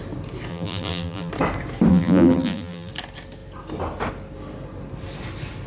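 Hard objects knocking and clattering on a wooden tabletop as a small child handles them: a few separate knocks, the loudest about two seconds in.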